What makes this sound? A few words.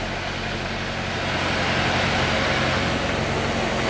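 truck engine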